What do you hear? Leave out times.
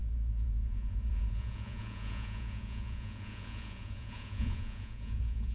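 Hitachi ZX280 excavator's diesel engine and hydraulics running, heard from inside the cab, the level swelling and easing as the boom and bucket work. Occasional knocks and scrapes of demolition rubble and sheet metal.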